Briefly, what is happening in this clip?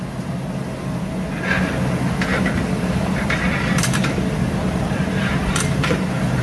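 Food frying in ghee in a large steel karahi, with a long metal ladle scraping and clinking against the pan over a steady low hum.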